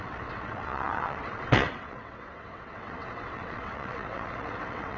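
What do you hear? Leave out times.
Idling bus engine and cabin rumble, heard from inside the bus.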